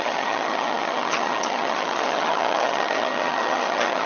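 Steady rushing background noise, with a few light clicks and crinkles of candy-bar packages being pushed into the spiral slots of a snack vending machine.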